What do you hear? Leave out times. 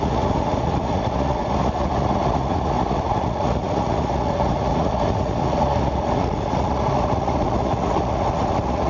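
Motorcycle cruising at a steady highway speed: the engine runs evenly under the rush of wind and road noise, with no change in pace throughout.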